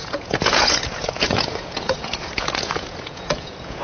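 Ice tool picks striking a frozen waterfall in repeated swings: several sharp, separate hits, the loudest near the end. The climber keeps swinging into poor ice until the pick sets in a solid placement.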